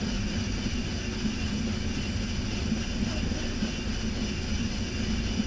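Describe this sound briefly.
Steady flight-deck noise of an Airbus A320 during landing: a constant rush of air and engine hum, with a few steady high-pitched tones over it.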